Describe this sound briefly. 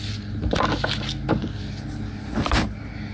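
Tarot cards being handled on a table: a few short taps and rustles.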